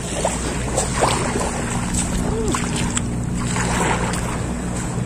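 A steady low engine hum over a wash of wind and sea noise, with a few faint short sounds.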